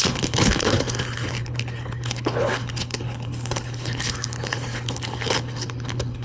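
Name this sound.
foil wrapper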